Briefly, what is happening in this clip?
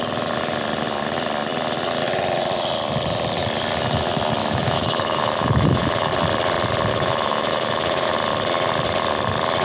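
Husqvarna 390 XP two-stroke chainsaw running at a distance while bucking logs, its pitch shifting several times as it works.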